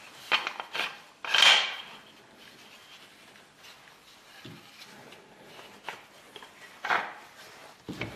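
Wooden parts of a homemade plywood bar clamp clacking as its lever is worked and its sliding jaw is moved along the steel bar. There are a handful of sharp clacks, the loudest about one and a half seconds in, and two more near the end.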